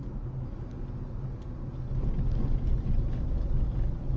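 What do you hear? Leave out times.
A car driving on a road.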